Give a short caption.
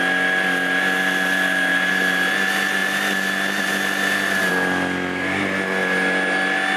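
Shark Rocket Duo Clean (HV380) corded stick vacuum running on carpet with a steady high motor whine.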